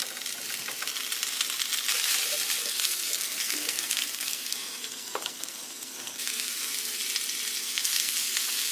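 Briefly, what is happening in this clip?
Broccoli, potatoes and ground beef sizzling as they saute in hot coconut oil in a nonstick frying pan.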